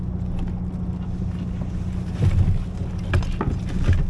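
Steady wind rumbling on the microphone, with a few short knocks in the second half.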